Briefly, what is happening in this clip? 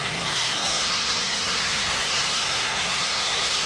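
C-17 Globemaster III's four Pratt & Whitney F117 turbofan engines running at taxi power as the transport taxis. It is a steady jet rumble with a hissing whine that swells and eases a little.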